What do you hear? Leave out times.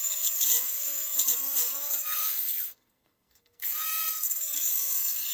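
Electric angle grinder with a cutoff wheel cutting through a sheet-steel electrical box lid. The motor whine wavers and dips as the wheel bites, over a harsh, hissing grind.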